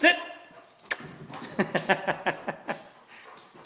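A dog's paws thudding up wooden stairs in a quick, even run of about seven steps, after a single knock about a second in.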